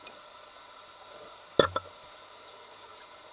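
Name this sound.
knock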